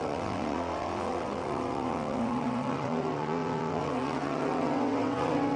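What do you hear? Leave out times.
A 478 cubic inch big-block Chevy V8 with 12.25:1 compression running at full throttle through a dyno pull on an engine dynamometer, its revs climbing toward 7,500 RPM. It is running Autolite 3924 spark plugs with the gap opened up to 65 thousandths.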